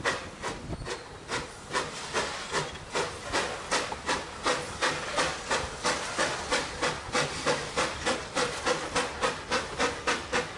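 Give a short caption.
Victorian Railways NA class narrow-gauge steam locomotive 12A working hard with a loaded mixed goods train.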